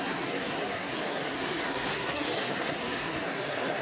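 Steady background noise, with brief faint rustling about halfway through as hands gather and tie up braided hair.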